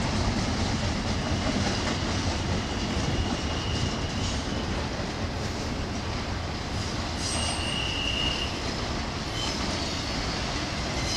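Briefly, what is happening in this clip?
Intermodal freight train's double-stack and trailer cars rolling past, a steady rumble and clatter of steel wheels on rail. Brief high wheel squeals come in a few times.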